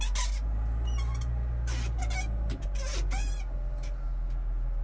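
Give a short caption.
Stinger Stacker 8500 self-propelled bale stacker's engine running, heard from inside the cab.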